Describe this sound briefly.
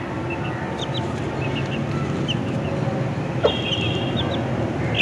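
Eighteen-day-old Aseel chicks peeping: short high cheeps in quick runs of three to six, repeated throughout, over a steady low background hum.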